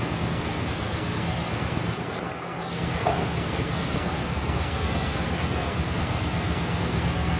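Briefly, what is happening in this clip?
Running noise inside a Sydney Metro Alstom Metropolis driverless electric train in motion: a steady rumble with a low hum.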